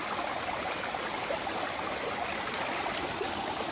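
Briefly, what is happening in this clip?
Shallow mountain stream running over rocks, a steady rush of water.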